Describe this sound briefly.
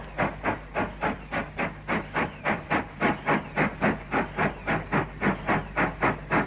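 Steam locomotive working hard.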